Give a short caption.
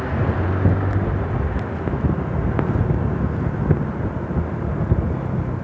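Motorcycle engine running under way in traffic, with wind and road noise.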